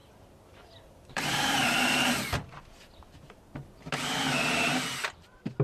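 Cordless drill driving screws into plywood in two short runs of about a second each, its motor whine rising in pitch and dipping near the end of each run.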